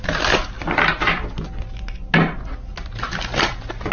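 A tarot deck being shuffled by hand: a rustle of cards sliding against each other, then two sharp taps of cards on the table.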